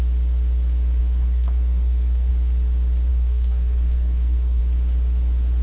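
Steady low electrical hum from the recording setup, with a handful of faint, scattered mouse clicks as a colour-ramp slider is dragged.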